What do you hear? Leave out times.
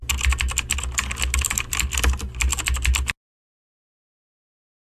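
Computer keyboard typing.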